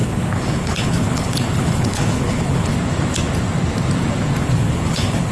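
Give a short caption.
Irregular sharp clicks of kitchen utensils, about six in all, over a steady low rumble.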